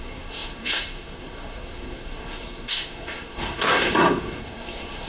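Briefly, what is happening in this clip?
Handling noise as a cloth is clamped to a board: a few light clicks from the metal clamps.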